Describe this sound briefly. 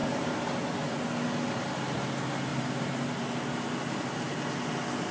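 Steady drone of idling fire-truck engines.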